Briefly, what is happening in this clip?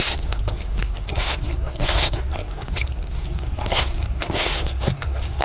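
A person crunching and chewing fried vegetable skewers: many short, sharp crisp bites scattered irregularly throughout.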